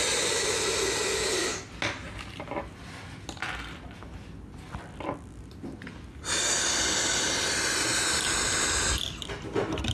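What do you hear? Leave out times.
Plastic Lego Hero Factory parts being handled and fitted by hand: scattered faint clicks and knocks.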